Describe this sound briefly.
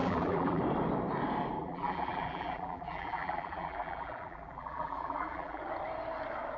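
Gunshots at a running wild boar.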